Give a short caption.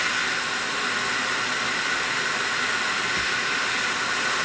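Hot air rework station blowing a steady hiss of hot air onto the solder joints of a USB-C Thunderbolt port to loosen it for removal.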